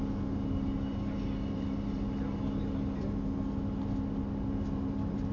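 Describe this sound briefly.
Interior running noise of a Class 158 diesel multiple unit under way: a steady low two-note engine hum over an even rumble, holding constant throughout.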